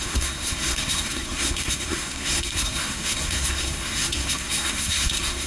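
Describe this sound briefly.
Hand tap in a tap wrench threading a metal part held in a bench vice.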